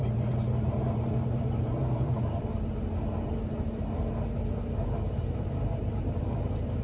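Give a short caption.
Volvo B9TL bus's six-cylinder diesel engine and Voith automatic gearbox heard from inside the lower deck under way, a steady loud drone.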